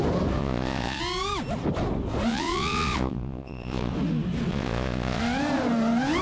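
FPV racing quadcopter's motors whining, the pitch climbing and falling away with each throttle punch, about three surges, with a short easing off near the middle.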